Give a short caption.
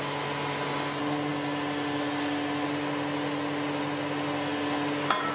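Truck-mounted borewell drilling rig running with a steady, even drone.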